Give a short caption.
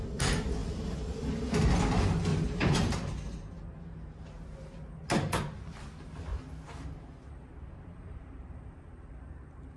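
Schindler 300A elevator's sliding car doors moving.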